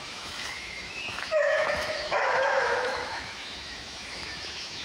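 A dog barks twice, about a second in and again just under a second later, the second bark longer.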